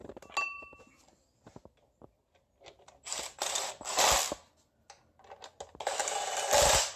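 Milwaukee cordless driver running in two bursts of about a second each, about two and a half and five and a half seconds in, driving the bolts that fasten the starter motor to the engine's adapter plate. A metal clink with a short ring comes just under half a second in.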